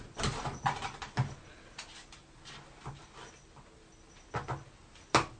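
Toilet paper rustling and tearing in short, irregular bursts as a kitten claws at and climbs the strip hanging from the roll. The sharpest, loudest crackle comes near the end.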